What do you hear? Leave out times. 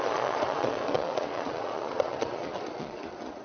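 Model trains running on a layout's track, the wheels and motors making a steady rattling run.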